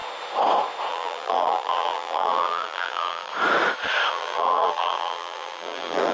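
A pilot's heavy breathing picked up by a headset microphone over the aircraft intercom, a loud breath about once a second.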